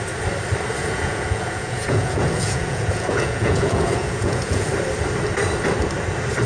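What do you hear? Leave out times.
Kotoden electric train running slowly, heard from inside the cab: wheels clicking over rail joints.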